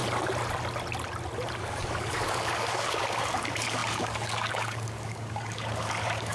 small waves at the beach in Svartönstaden area i Luleå Sweden. captured with minidisc and a small condenser microphone attached to a stick in the sand. You can hear a boat passing by far away and how the tides rises.
Luleå, Sweden, 23 August 2009